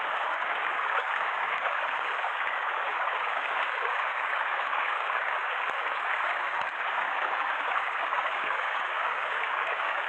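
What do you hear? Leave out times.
Steady rushing of a mountain stream in the rain, an even hiss of water.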